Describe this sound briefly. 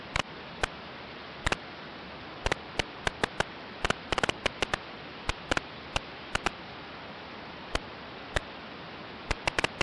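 Steady hiss of a cockpit intercom audio feed, broken by frequent irregular crackling pops of static.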